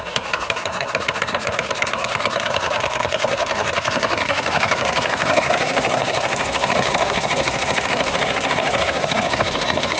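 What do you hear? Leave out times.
1925 Bing toy steam engine running on live steam, its small cylinder and flywheel turning fast with an even, rapid chuffing and clatter.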